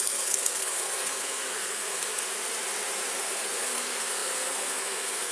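Honeybees buzzing steadily at a hive entrance, many of them fanning their wings. It is a sign that a newly hived swarm looks to be taking to the box.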